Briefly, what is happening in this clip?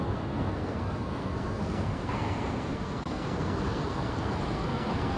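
Steady wind buffeting the microphone over ocean surf washing against coastal rocks.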